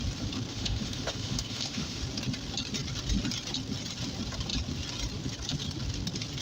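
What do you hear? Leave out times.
Rain pattering on a car's windshield and roof in a storm, heard from inside the cabin as a dense scatter of small irregular ticks over a steady low rumble from the moving car.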